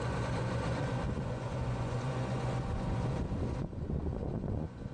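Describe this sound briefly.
John Deere 8130 tractor's six-cylinder diesel engine idling steadily.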